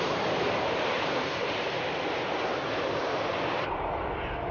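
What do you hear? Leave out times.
Jet engines of a rear-engined jet transport aircraft running loudly as it taxies, a dense roar.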